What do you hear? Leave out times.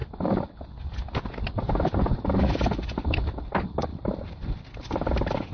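A paintbrush swishing as it spreads finish over a wooden desk lid, with scattered light taps and knocks.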